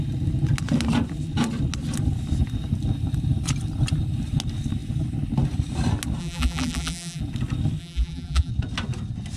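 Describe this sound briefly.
Wood fire burning in a small tent wood stove with its door open: a steady low roar of the draft, with sharp crackles and pops from the burning wood.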